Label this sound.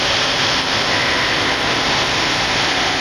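background noise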